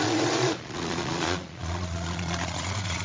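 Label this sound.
monster truck engine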